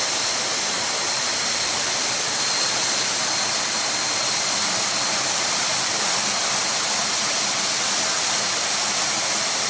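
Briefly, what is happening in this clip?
Steady rushing hiss of air streaming past an open aircraft jump door, with a faint high whine running through it.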